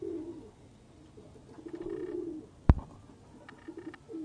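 Domestic pigeons cooing, a few low warbling coos in short phrases, with a single sharp knock about two and a half seconds in.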